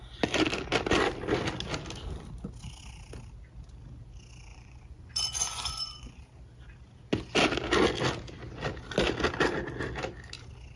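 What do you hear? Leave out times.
Domestic cat purring steadily, with scattered rustles and clinks over it and one sharp click late on.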